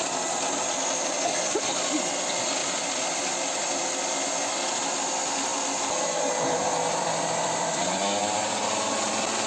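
Electric mixer grinder running continuously at speed, a steady loud whir from its motor and spinning blades, with the steel jar held down by hand.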